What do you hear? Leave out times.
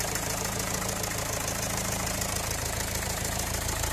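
Mahindra Di direct-injection diesel engine in a CJ3B jeep idling steadily with a rapid, even clatter, running again after sitting unstarted for a month.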